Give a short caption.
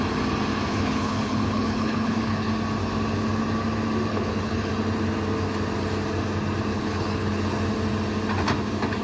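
Diesel engines of Hitachi and Sumitomo hydraulic excavators running steadily as they dig. A continuous engine hum.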